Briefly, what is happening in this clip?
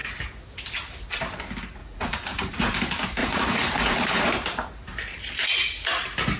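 Gift-wrapping paper being handled and folded, crinkling and crackling in dense irregular bursts.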